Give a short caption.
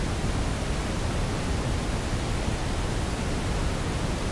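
Loud, steady hiss of static noise, spread evenly from low to high pitch, with no speech or other sounds over it.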